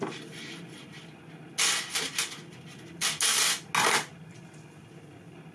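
Bench handling noise: a few short clicks and rustles in quick succession about two seconds in, then another cluster from about three to four seconds in.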